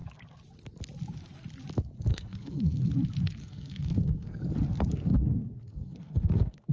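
Muffled underwater sound picked up by a submerged phone: an uneven low rumble of moving water and bubbling, with scattered sharp clicks and knocks.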